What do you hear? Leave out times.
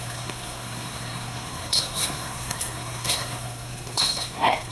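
Chicken adobo sizzling in a wok while a metal slotted spoon stirs it.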